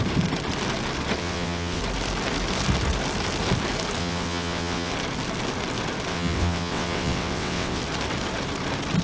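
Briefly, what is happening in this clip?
Rain pattering steadily on the car's roof and windows, heard from inside the cabin, with a few soft knocks.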